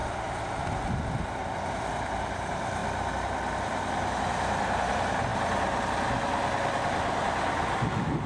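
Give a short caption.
Heavy truck engine running steadily, growing gradually louder.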